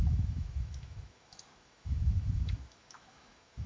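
A few faint computer mouse clicks, with low rumbling bursts of noise: one at the start, one about two seconds in, and a short one near the end.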